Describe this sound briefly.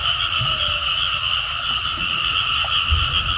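A dense chorus of frogs calling without a break, heard as a steady high buzzing trill.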